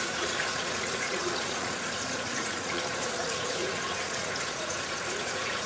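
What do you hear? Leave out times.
Steady rushing background noise with a faint, steady high whine through it.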